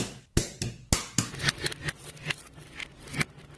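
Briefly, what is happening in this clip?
Magnetic rods and steel balls clicking as they snap together.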